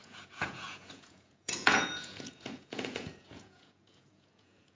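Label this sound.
knife cutting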